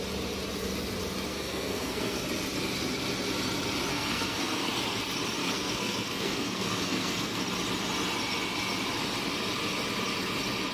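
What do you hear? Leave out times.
Electric flour mill (chakki) running steadily while grinding dry maize into flour: a loud, even machine noise with a constant hum.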